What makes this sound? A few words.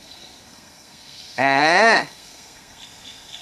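voice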